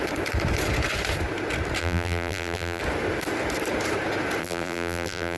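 Scissors snipping through a sheet of A4 paper in short, irregular cuts, about two a second, as a semicircle is cut out.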